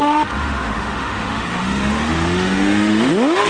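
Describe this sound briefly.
Porsche 911's flat-six engine revving hard as the car accelerates away.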